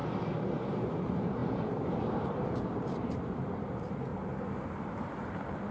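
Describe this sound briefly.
Airbus A320-family twin-jet airliner climbing out after takeoff: a steady, loud jet roar.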